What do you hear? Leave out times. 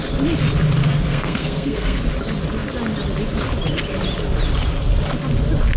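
Footsteps walking at a steady pace on a dirt path, over a low rumble, with faint bird chirps now and then.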